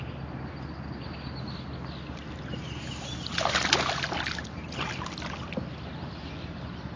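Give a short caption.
Steady low background of water and boat noise on a lake.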